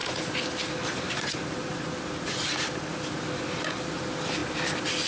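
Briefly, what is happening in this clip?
Small cardboard box handled and turned over in the hands: a few light taps and clicks on the card and soft rubbing of cardboard against the hands, over a faint steady hum.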